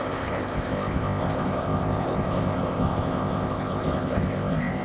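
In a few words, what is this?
diesel locomotive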